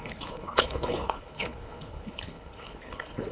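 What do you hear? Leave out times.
Close-miked eating sounds: chewing and biting with scattered wet mouth clicks and smacks.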